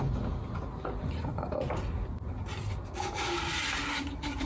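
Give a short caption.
Cardboard gift tube being opened by hand: cardboard rubbing and scraping with a few light taps and clicks.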